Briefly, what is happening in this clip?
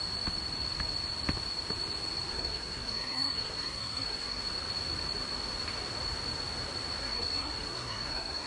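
Steady rushing of a waterfall's cascades, with a constant high-pitched whine running over it.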